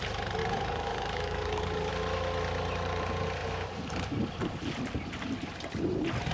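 New Holland TT55 tractor's diesel engine running steadily under load while its rotary tiller churns through flooded paddy mud and water, with a steady whine in the first half. About four seconds in, the sound turns more uneven as the water splashes and sloshes.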